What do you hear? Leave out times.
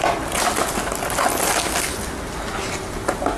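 A trading-card booster box and booster pack being opened by hand: short rustles and crackles of cardboard and the pack's wrapper.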